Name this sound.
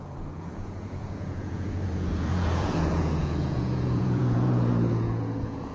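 car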